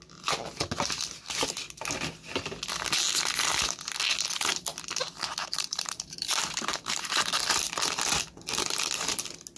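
Foil Pokémon booster pack wrapper being torn open and crinkled in the hands: a run of sharp crackles and rips that stops near the end.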